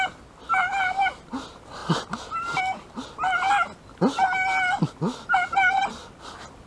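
Jagdterrier whining in high, short, repeated cries, roughly one a second, while swimming after a wounded duck.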